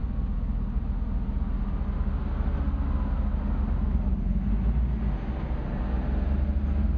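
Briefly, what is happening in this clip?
Early Ford Bronco's engine running at low revs, with a steady rumble, as the truck crawls up a rocky, rutted dirt trail.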